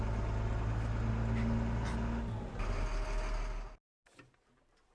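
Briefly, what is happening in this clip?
Stewart & Stevenson M1078 military truck's diesel engine droning steadily under way, with road noise.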